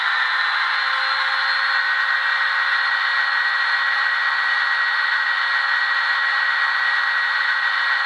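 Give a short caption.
Diesel locomotive engine sound from an ESU LokSound DCC sound decoder, played through the HO-scale model's small speaker while the model stands still. It is a steady engine drone with a hiss and a whine.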